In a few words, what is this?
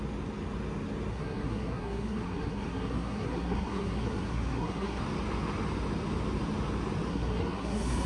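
truck engine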